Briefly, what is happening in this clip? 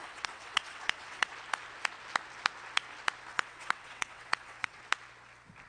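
Audience applauding.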